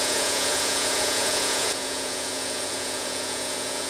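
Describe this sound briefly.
High-speed tool-post grinder, a small rotary tool with a grinding wheel mounted on the lathe, running with a steady high whine as it grinds a 1045 steel eccentric shaft turning in the lathe.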